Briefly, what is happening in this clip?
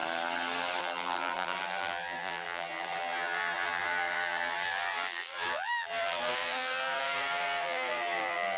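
A moped engine revving and passing close by several times.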